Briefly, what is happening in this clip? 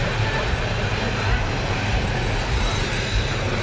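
Supercharged engine of a 1967 Pontiac LeMans running.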